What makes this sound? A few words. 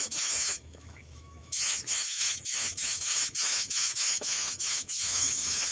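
spray gun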